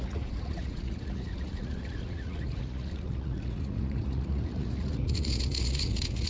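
Steady low wind rumble buffeting the microphone. About five seconds in, a quick run of light, rapid clicking and rattling joins it.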